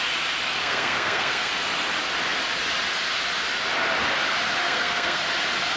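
LNER class A4 steam locomotive 60007 Sir Nigel Gresley moving off, with a loud, steady rushing hiss of steam.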